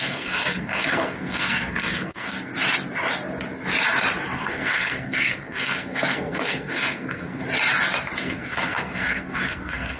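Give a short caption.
Pink silicone spatula stirring sugar into grated raw mango in a glass bowl.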